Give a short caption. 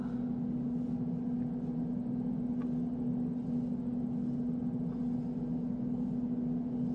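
A steady mechanical hum on one constant low tone, unchanging in level.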